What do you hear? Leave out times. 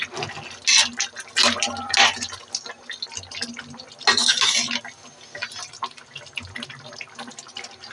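A metal spoon stirring thick potato-and-eggplant curry in a kadai.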